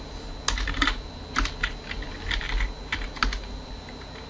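Typing on a computer keyboard: a run of irregular keystrokes starting about a second in, then one more near the end.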